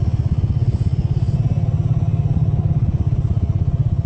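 Small motorbike engine running steadily, heard as a low, rapid, even pulsing.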